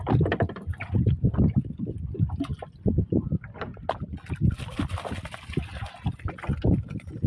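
A woven bamboo fish trap being handled on a wooden boat: a run of irregular knocks and rattles as the bamboo slats bump against the deck and hull. Water splashes for a second or so just past the midpoint.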